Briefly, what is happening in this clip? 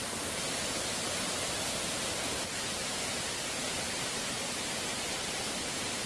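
Forest waterfall rushing steadily as water pours over a rock face.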